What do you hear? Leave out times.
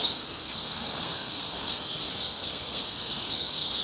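Robust cicada (minmin-zemi) singing.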